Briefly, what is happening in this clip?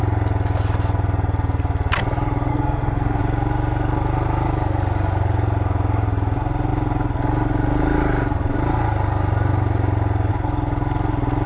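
2020 Royal Enfield Himalayan's single-cylinder engine running steadily as the motorcycle rides a dirt trail, its pitch rising and falling a little with the throttle.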